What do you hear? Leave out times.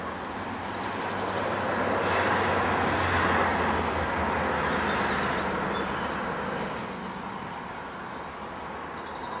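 A road vehicle passes by.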